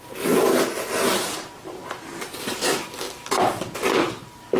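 Packing tape being peeled off a cardboard box: one long scraping pull lasting over a second, then several short sharp tearing sounds about half a second apart.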